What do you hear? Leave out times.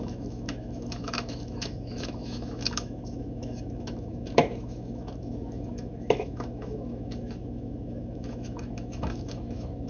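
Small clicks and scratches of plastic parts and wiring being handled as a refrigerator's thermistor housing is reattached and the wiring tucked back in.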